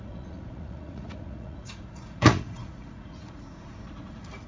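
A steady low hum with a single loud thump about halfway through, and a few faint clicks.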